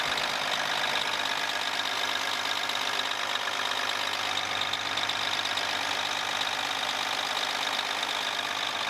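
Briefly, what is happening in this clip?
Turbocharged six-cylinder Caterpillar diesel of a 1990 Peterbilt semi idling steadily. It was started moments before, its first run after sitting over the winter.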